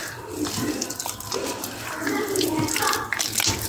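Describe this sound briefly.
Wet mud squelching and slopping as a hand scoops and works it inside a clay stove's opening.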